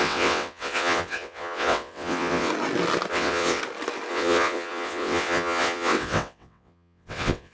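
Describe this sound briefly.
Hands squeezing and rubbing an inflated long red latex balloon, its rubber squeaking and rustling.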